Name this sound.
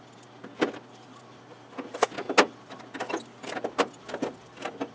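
air drill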